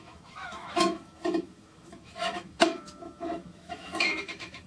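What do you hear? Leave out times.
Steel kitchenware clinking and knocking: a steel mug and a ladle striking the rim and sides of a large steel cooking pot while oil is poured in, with several sharp clinks, some of them briefly ringing.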